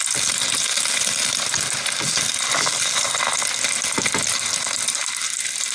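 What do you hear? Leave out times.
A few sharp, separate knocks.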